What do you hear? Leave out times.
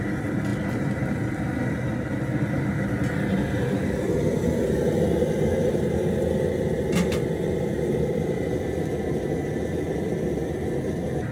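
Propane burner running under a large aluminium crawfish boil pot as the water heats toward a boil.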